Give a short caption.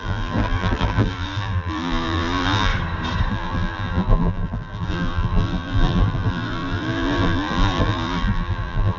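1983 Yamaha IT 250's two-stroke single-cylinder engine under hard riding, its pitch repeatedly rising and falling as the throttle is worked and gears change. Occasional sharp knocks from the bike come through.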